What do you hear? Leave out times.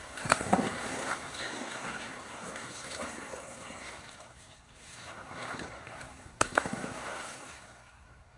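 River water sloshing and splashing around legs wading through a shallow river.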